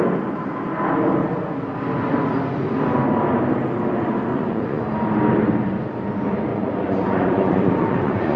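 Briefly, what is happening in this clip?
Boeing 777-200's twin turbofan engines at climb power after takeoff.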